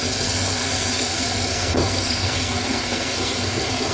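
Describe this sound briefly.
Food frying in oil in an aluminium pressure cooker, with a steady sizzle.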